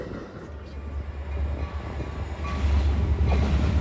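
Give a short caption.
Metra double-deck commuter train rolling past as it pulls into the station, the cars' wheels rumbling over the rails.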